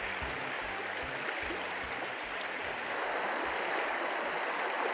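Shallow, clear mountain creek running over a gravel and cobble bed: a steady rush of water, a little louder about three seconds in.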